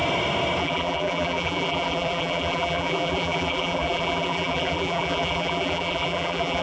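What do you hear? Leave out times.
Jet aircraft engine noise heard inside the cockpit in flight: a steady rushing rumble with several steady whining tones on top, unchanging throughout.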